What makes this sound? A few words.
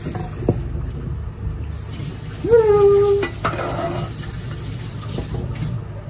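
water tap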